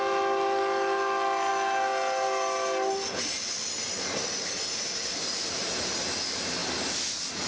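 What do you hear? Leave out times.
BNSF freight train's diesel locomotive air horn sounding a chord in several long blasts.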